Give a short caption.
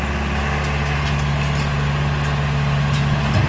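Crawler excavator's diesel engine running steadily while it digs and loads broken rock.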